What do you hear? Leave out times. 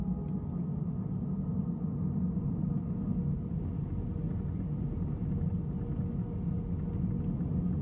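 Airbus A320-214's CFM56-5B engines spooling up to takeoff thrust, heard from the cabin over the wing, with a rumble from the wheels on the runway.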